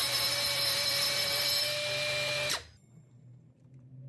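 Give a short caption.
Cordless circular saw motor: a short run that winds down in pitch.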